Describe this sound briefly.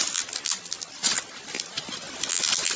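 Crusty dried clay imitation sweets being squeezed and broken apart by fingers.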